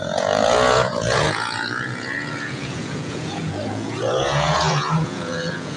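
Motocross dirt bike engines revving hard as bikes pass close by, the pitch rising and falling through the throttle changes. There are two loud bursts of revving, one about half a second in and another about four seconds in.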